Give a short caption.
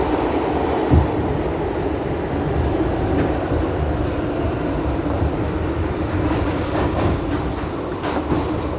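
Kawasaki R62 subway car running, a steady drone from its General Electric 1257E1 traction motors and wheels on the rails.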